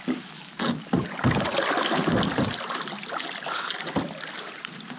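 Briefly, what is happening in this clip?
Canoe paddling on calm water: paddles dipping and pulling, with scattered short splashes and knocks of paddle against canoe, and faint distant voices early on.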